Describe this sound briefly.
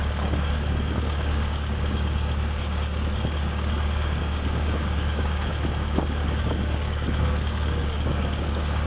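Cessna 152's four-cylinder Lycoming engine and propeller running steadily at low power after start-up, heard from inside the cabin as an even low drone.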